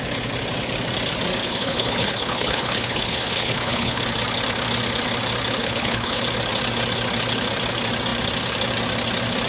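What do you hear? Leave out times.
Caterpillar diesel engine of a heavy tow truck running at a steady idle. The truck is having problems that the owner sets out to fix by replacing a fuel filter.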